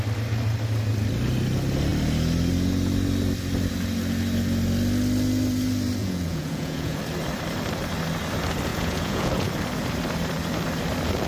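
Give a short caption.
ATV engine running while riding, its pitch climbing and dropping back several times as the throttle is opened and eased, over a steady rush of noise.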